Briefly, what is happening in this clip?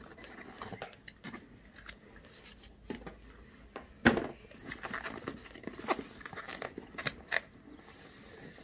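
Cardboard packaging of a camera box being handled: scattered rustling, scraping and tapping of the box flaps and inner tray.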